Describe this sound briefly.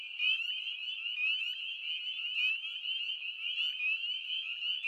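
Spring peepers calling in full chorus: a dense wall of short, high-pitched, rising peeps.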